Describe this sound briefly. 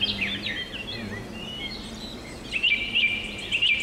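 Dawn-chorus-like birdsong: several birds singing and calling at once, a busy mix of chirps, warbles and trills.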